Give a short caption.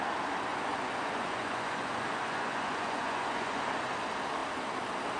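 Mercedes-Benz Citaro city buses moving off and manoeuvring, diesel engines running.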